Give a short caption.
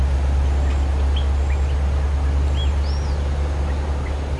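Bulbuls calling with short, scattered upslurred chirps, over a steady low rumble.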